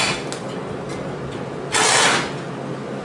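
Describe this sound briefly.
Wet 6011 stick electrode arcing against thin 14-gauge sheet in short crackling bursts.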